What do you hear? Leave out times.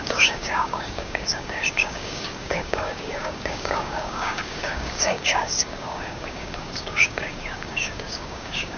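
A woman whispering quietly.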